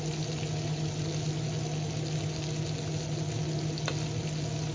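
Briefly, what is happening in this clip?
Yellow grouper steaks frying in hot oil in a cast-iron pan: a steady sizzle with a few faint pops, over the steady hum of a kitchen range-hood fan.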